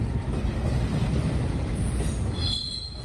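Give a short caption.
Union Pacific freight train's double-stack container well cars rolling past, a steady loud rumble of steel wheels on rail, with a few brief high wheel squeals.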